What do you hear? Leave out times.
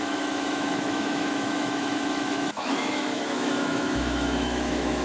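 Pressure washer running steadily, its motor hum under the hiss of the water jet striking a steel gate.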